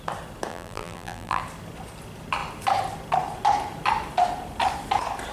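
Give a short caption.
Horse's hooves clip-clopping at a walk on hard paved ground.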